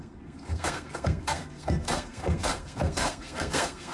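Korean radish being julienned on a plastic mandoline slicer: a run of about six rasping strokes, roughly one every half second, as the radish is pushed across the blades.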